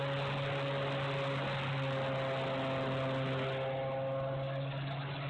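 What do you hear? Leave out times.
Electric motor and propeller of a foam RC Hawker Tempest at high throttle, heard from the onboard camera.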